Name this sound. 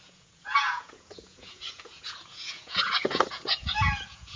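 duck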